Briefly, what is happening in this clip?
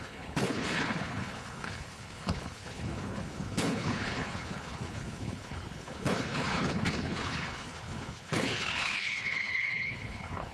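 Aerial firework shells bursting in quick succession: sharp bangs over a continuous crackle.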